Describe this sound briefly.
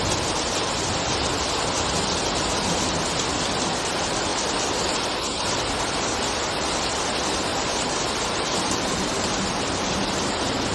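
Steady rain: an even, unbroken hiss of falling water.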